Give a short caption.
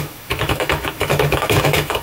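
Typing on a Tandy TRS-80 Model 100 keyboard: quick runs of key clicks.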